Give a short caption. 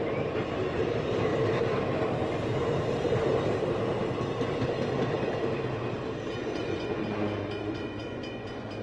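Amtrak train of EMD F40PH diesel locomotives and double-deck Superliner cars rolling past.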